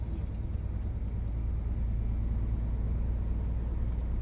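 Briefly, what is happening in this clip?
Steady low drone of a Scania S500 truck heard from inside the cab while driving.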